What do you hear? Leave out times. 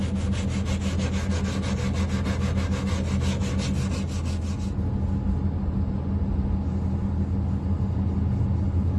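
A forged steel knife blade is sanded with abrasive, a steady rubbing over a low machine hum.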